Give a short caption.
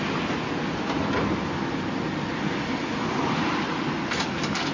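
Steady whir of a CO2 laser cutting machine's ventilation fan and air pump running, with a few light clicks and taps as cut plywood pieces are handled.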